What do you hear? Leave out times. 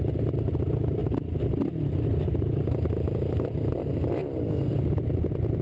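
Honda 450 sport quad's single-cylinder four-stroke engine running hard while riding on sand.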